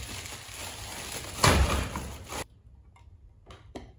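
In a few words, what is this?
paper and bowls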